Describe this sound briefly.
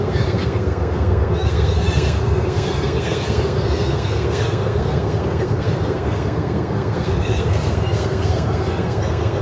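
Birds chirping and calling over and over, over a steady low hum.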